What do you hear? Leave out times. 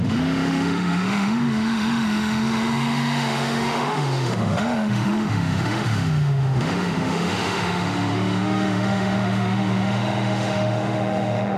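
Mega truck engines running hard, the pitch rising and falling over and over as they rev and ease off.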